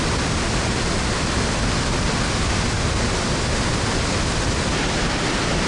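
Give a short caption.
Nunobiki Falls waterfall: a steady rush of water plunging over rock, filling all pitches evenly.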